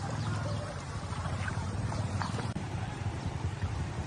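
Floodwater sloshing and trickling in a flooded street, over a steady low rumble.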